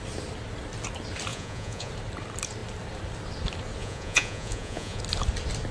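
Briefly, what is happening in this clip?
Close-up chewing and mouth sounds of a person eating chicken feet cooked in soy sauce with rice, with scattered sharp wet clicks.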